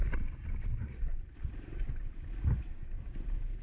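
Trail motorcycle riding, its engine buried under heavy low wind buffeting on the microphone, with a few short knocks.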